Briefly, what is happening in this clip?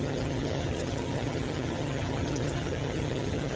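Steady rushing of a fast-flowing river, an even wash with a constant low rumble underneath.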